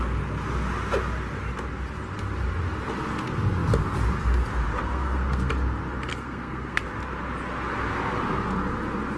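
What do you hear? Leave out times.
A steady low rumble with a hiss over it, and a few light clicks and taps as the plastic blender base is handled and its screws and wires are worked with a screwdriver.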